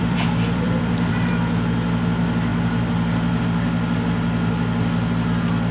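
A steady, unchanging low machine hum made of several held low tones.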